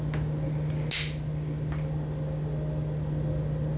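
Cap of a balsamic glaze bottle clicking open: one sharp click about a second in, with a couple of fainter ticks around it, over a steady low hum.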